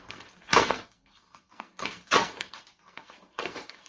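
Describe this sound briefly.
A small cardboard advent-calendar box being handled and opened.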